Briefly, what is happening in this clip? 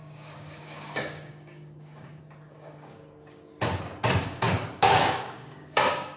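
Manual porcelain tile cutter at work as a thin strip is scored and snapped off: sharp clacks and knocks of the handle and breaker against tile and rail.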